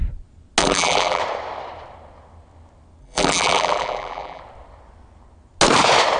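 Three single handgun shots, about two and a half seconds apart, each followed by a long fading echo.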